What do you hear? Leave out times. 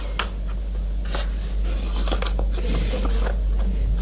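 Handling noise from packing a toy drone and its battery into a molded storage case: scattered clicks, knocks and scraping of parts against the case and lid. A steady low hum runs underneath.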